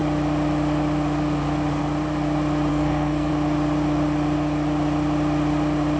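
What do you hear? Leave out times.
Marsh Master MM-2 amphibious tracked vehicle's engine running steadily with a strong hydraulic whine as its boom-mounted anchor installer drives a utility anchor into the ground.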